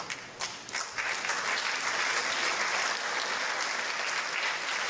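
Audience applauding: a few scattered claps, then full, steady applause from about a second in.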